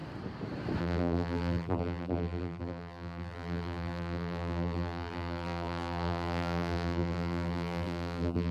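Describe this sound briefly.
Wind rushing over the microphone on a moving motorcycle, over its engine running and passing road traffic.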